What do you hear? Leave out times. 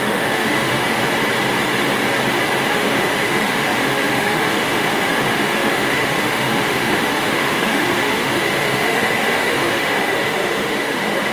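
8mm film projector running: a steady mechanical whir with a faint, constant high whine.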